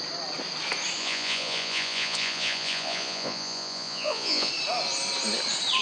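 Forest insects droning steadily at a high pitch, with a rapid pulsing chirp between about one and three seconds in. Short wavering calls rise and fall over the drone in the second half.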